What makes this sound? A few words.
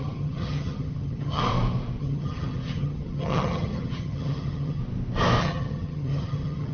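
breathing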